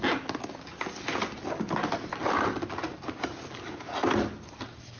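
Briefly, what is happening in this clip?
A cardboard box being opened by hand: flaps pulled apart with rustling, scraping and irregular taps and knocks of cardboard.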